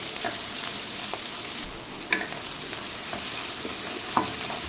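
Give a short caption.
Chopped onions sizzling and frying in hot oil in an aluminium kadhai, stirred with a wooden spatula that knocks against the pan a few times.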